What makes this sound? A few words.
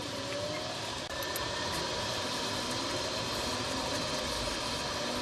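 room noise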